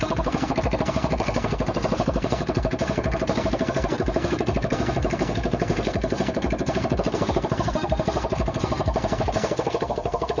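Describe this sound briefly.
Kawasaki Rouser 180's air-cooled single-cylinder four-stroke engine running steadily after its overhaul, a fast, even beat of firing pulses.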